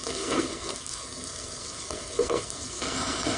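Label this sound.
frying pan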